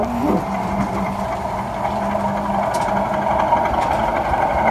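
Model railway Class 37 diesel locomotive, 37669, running with a freight train: a steady hum and a whirring that slowly grows louder as it approaches.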